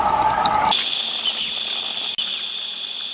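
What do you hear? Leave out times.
A steady, high insect-like chorus.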